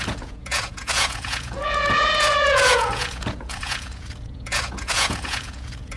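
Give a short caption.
Cow mooing several times.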